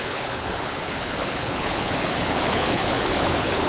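Steady hiss of heavy hurricane rain and wind, a little louder about two seconds in.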